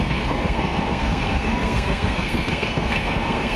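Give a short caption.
Express passenger train's coaches rolling past close by at speed, a loud steady rush of wheels on rail.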